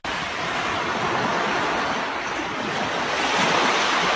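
Steady rush of ocean surf breaking on a beach.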